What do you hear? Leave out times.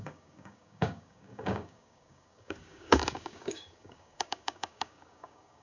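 Scattered clicks and knocks of a plastic K'nex model being handled against a wooden table.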